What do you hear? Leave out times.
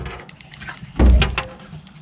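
Spinning reel being cranked in short spells as a hooked panfish is reeled in, its gears giving a thin high whine.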